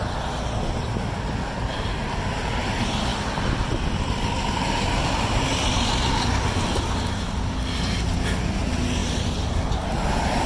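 Wind rushing over the microphone of a camera riding along on a moving bicycle, a steady low rumble with the bike's rolling noise under it.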